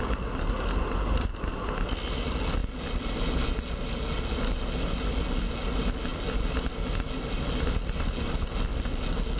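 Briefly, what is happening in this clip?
Wind rushing over the microphone and tyre noise from a road bike ridden at speed: a loud, steady rush with a deep rumble.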